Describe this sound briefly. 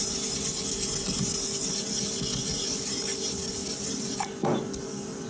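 Soft Tenjo nagura stone scrubbed back and forth over a wet Chosera 3000 waterstone, raising slurry.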